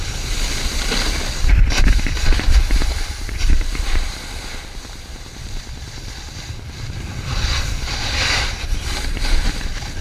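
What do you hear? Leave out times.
Snowboard sliding down a groomed run, the board scraping over the snow in repeated swells as it turns, with wind rumbling on the camera's microphone.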